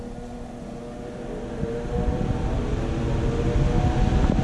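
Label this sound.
blower door fan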